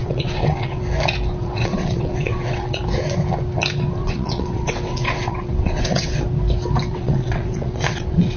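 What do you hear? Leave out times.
A person chewing and biting food, with frequent small clicks and scrapes of plastic forks against a paper takeaway box, over a steady faint hum.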